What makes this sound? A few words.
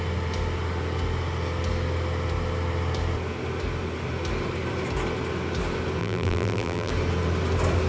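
combine harvester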